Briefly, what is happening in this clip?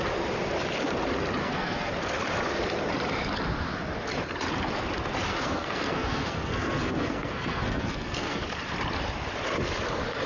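Wind buffeting the microphone over the rush of choppy sea, with water splashing from paddle strokes and against the hull of a fishing kayak being paddled out into the wind.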